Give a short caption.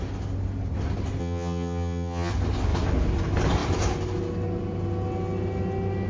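Volvo B7RLE diesel bus heard from inside the saloon while driving.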